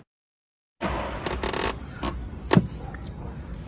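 Thin line being sawed behind a chrome Nissan emblem to cut through its adhesive, with a scraping rasp and several sharp clicks, the loudest near the middle. This follows about a second of dead silence at an edit.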